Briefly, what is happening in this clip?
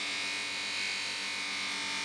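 Power tool with a spinning abrasive disc running at speed while a chrome vice handle bar is held against it: a steady high motor whine with a grinding hiss.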